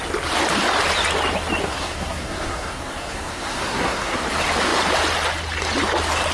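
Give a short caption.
Ocean surf.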